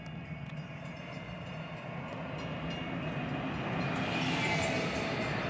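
DART light rail train pulling into the platform, its rumble on the rails growing louder as it comes alongside. A hiss builds up, and a faint falling whine comes in near the end.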